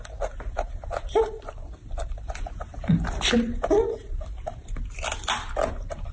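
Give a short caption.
A young macaque crunching and chewing crisp dried sweet potato sticks and fruit chips, a run of short, sharp, irregular crunches.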